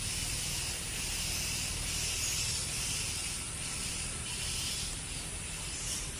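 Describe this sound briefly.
Steady outdoor background hiss with faint, higher-pitched patches now and then.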